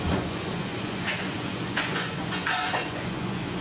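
Food sizzling in a pan on a gas burner as stock is poured in and stirred, with a low knock just after the start and several short clinks and scrapes of the utensil against the pan between about one and three seconds in, over a steady mechanical hum.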